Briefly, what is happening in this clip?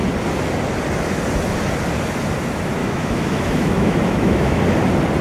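Ocean surf washing up a beach: a steady rush of noise that swells and fades with each wave, three surges in all.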